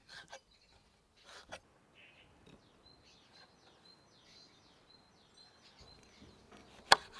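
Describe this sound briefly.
A kitchen knife cutting soft, soaked dried fruit on a wooden cutting board, with irregular sharp knocks as the blade strikes the board. Birds chirp faintly in the background.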